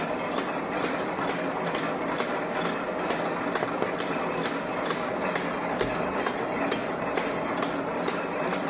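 Automatic paper bag making machine running steadily, with a regular clack about two to three times a second over its continuous mechanical noise.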